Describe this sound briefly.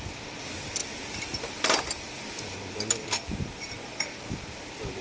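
A handful of sharp metallic clinks as a steel spanner knocks against the can seamer's rod and tooling.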